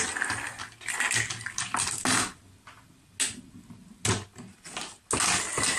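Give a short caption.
A homemade chain-reaction machine running on a wooden desk. It opens with a sharp snip as a string is cut.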